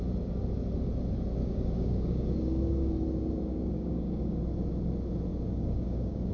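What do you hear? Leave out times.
LiAZ-5292.65 city bus heard from inside its cabin while driving: a steady low engine and drivetrain drone.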